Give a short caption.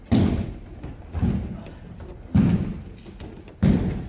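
Aikido breakfalls.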